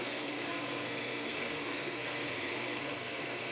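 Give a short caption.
Puffed-rice (muri) making machine running: a steady mechanical hum with a high hiss over it.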